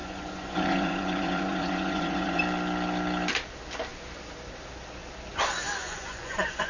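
Steady electrical hum from a Conar signal tracer's speaker, listening on test leads across a capacitor under test on a Heathkit condenser checker. The hum steps louder about half a second in, then cuts off with a click about three seconds in as the checker's knob is turned. A second click comes about two seconds later.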